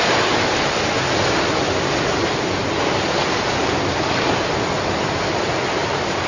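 Ocean surf: small waves breaking and washing up over a sandy beach among rocks, a steady rushing wash of water with gentle swells in loudness.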